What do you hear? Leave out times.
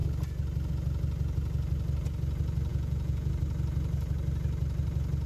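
Truck engine idling steadily with a rapid even throb. A few faint knocks sound now and then as oil palm fruit bunches land on the load.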